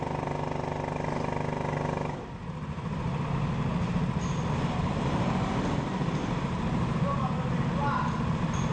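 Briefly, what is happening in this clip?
Several rental go-kart petrol engines idling together in the pit lane.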